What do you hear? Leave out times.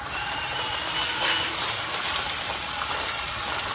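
Electric drive motors and gearboxes of Huina RC dump trucks whining steadily as one truck tows the other across gravel, over a constant low rumble.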